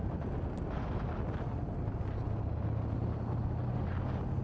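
Yamaha XV950R's air-cooled V-twin running steadily at road speed, with wind rushing over the microphone.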